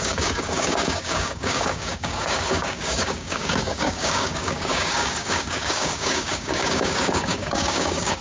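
Irregular rustling and scraping of fabric being handled: waterproof canvas lining and quilt-cotton exterior being pushed and pulled through a turning opening by hand.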